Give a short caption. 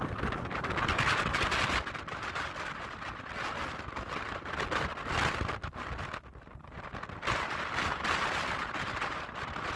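Strong gusting wind buffeting the microphone, surging and easing.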